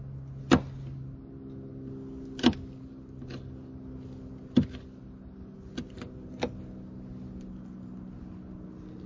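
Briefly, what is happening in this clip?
Sharp knocks and clicks of a knife blade striking a pickup truck's bedliner-coated tailgate as a skinned squirrel is cut up on it, about ten strikes at uneven intervals.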